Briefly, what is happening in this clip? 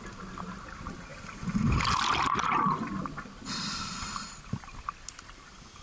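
Scuba regulator breathing heard underwater.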